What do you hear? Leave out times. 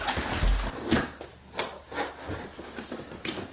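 Cardboard packaging being handled and opened: an inner box slid out of a shipping carton, paper lining pulled back and a foam insert lifted out. Irregular scrapes, rustles and thunks.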